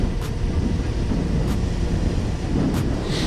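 Suzuki GSX-R1000 inline-four sport bike being ridden at a steady cruise: a continuous low engine and road rumble mixed with wind buffeting the microphone.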